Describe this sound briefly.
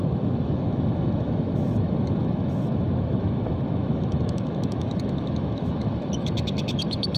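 Steady noise of breaking sea surf.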